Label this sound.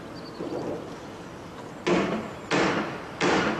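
banging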